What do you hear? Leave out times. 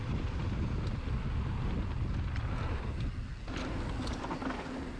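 Wind buffeting the microphone over the tyre rumble of a GT Fury downhill mountain bike running fast down a dirt jump trail, with scattered knocks and rattles from the bike.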